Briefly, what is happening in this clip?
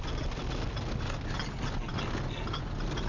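A car driving on a rough dirt road, heard from inside the cabin: the engine and tyres make a steady low rumble, with frequent small knocks and rattles from the bumpy surface.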